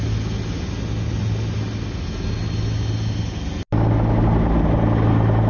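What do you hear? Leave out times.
Rescue helicopter's turbine engines and rotor heard from inside the cabin: a steady high turbine whine over a dense low rotor drone with a regular throb.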